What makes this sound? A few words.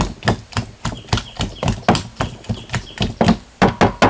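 mortar and pestle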